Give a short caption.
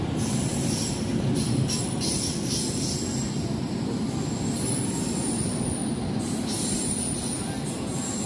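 Passenger train rolling through at speed: a steady rumble of wheels over the rails, with high-pitched wheel squeals coming and going through the later part.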